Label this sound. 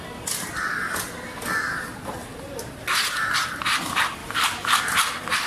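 crow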